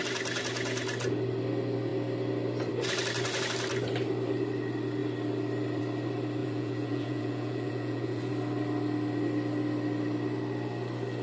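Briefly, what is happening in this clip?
Industrial sewing machine with a tape-binding attachment running steadily, stitching a fabric binding strip onto swimsuit fabric.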